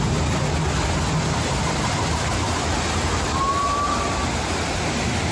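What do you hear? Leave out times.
Artificial rock waterfalls cascading into pools, giving a steady rush of falling water.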